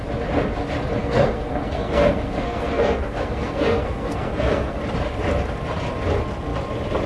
Antwerpen, Belgique - Groenplaats metro station
A long walk into the Groenplaats metro station (it means the green square, but today nothing is green here !). Starting with an accordion player. After, some metros passing in the tunnel, with strong rasping, and at the end, a girl singing something I think it's Alela Diane, but I'm not quite sure (to be completed if you recognize !).
Antwerpen, Belgium